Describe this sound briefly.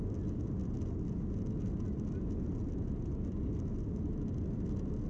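Cabin noise of an Airbus A330-200 on its takeoff run: a steady, loud engine noise with the low rumble of the wheels on the runway, heard from inside the cabin.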